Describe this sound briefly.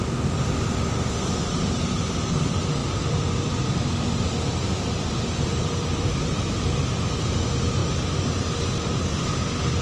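A workboat's engine running steadily under way: a constant drone with a faint steady whine over it and no change in speed.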